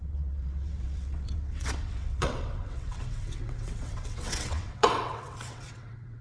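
A wall switch is flicked with one sharp click about five seconds in, turning on a ceiling fan instead of the room light. Before it comes a steady low hum and a couple of light taps.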